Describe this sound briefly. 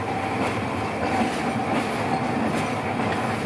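Hiroden 1900-series streetcar running on street track, heard from inside the car: a steady rumble with short clicks from the wheels over rail joints.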